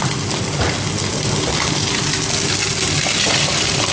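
Sea bass fillet frying in olive oil in a non-stick pan: a steady sizzle with scattered small crackles of spitting oil.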